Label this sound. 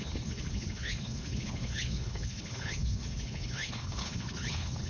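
chirping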